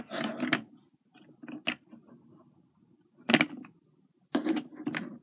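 Hard plastic toy car handled and turned over on a plastic bin lid: irregular clicks and knocks of plastic on plastic, the loudest about three and a half seconds in, with a cluster of them near the end.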